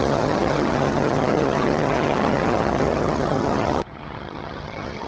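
Steady rushing noise of wind and sea at the water's edge. A little over two-thirds of the way through it drops suddenly to a fainter hiss.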